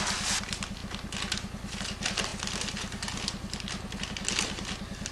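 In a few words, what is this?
wrapping paper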